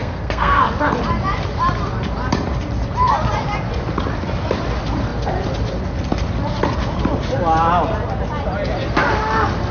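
Tennis ball hit by rackets and bouncing on a hard court during a doubles rally: a serve at the start, then sharp single pops every second or two. Players' voices are heard between the shots.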